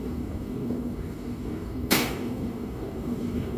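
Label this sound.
spatula and wok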